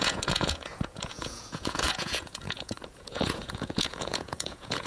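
Handling noise from a small action camera being moved and set onto a tripod: irregular knocks, clicks, scrapes and rustling close on the microphone.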